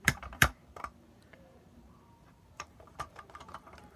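Clicks and ticks of typing on an iPhone 11 Pro Max touchscreen. Two loud sharp clicks come close together near the start, then lighter, irregular taps follow.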